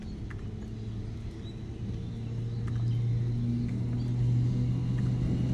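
Indian Railways MEMU electric multiple unit approaching: a steady low electric hum over wheel-on-rail rumble, growing louder as the train nears.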